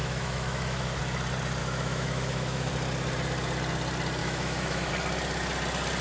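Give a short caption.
Ferguson 35 Deluxe tractor engine idling steadily at an even speed.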